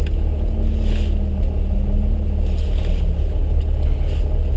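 Jeep Wrangler TJ's engine running at a steady low idle, a constant rumble heard from inside the cab.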